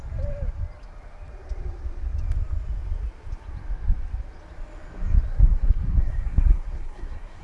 away in the distance a faint, echoed sounds of a truck with a big speaker attached to its roof, advertising for or anouncing something, climbing the narrow, winding mountain road.
Quinta Grande, Portugal